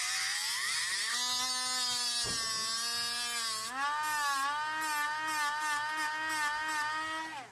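Dremel rotary tool with a sanding drum bit, spinning up with a rising whine and then running steadily as it sands a clipped metal screw end flush on an action figure's shoulder peg. The pitch wavers as the bit is pressed against the work, and the motor winds down near the end.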